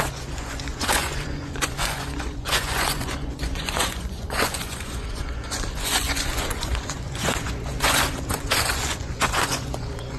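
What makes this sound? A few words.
footsteps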